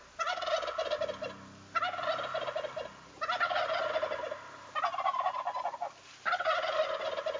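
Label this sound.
turkey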